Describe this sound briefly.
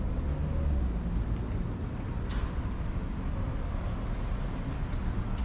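City street traffic: a steady low rumble of passing cars and buses.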